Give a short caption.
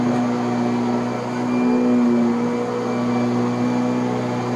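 Upright vacuum cleaner running while pushed back and forth over carpet.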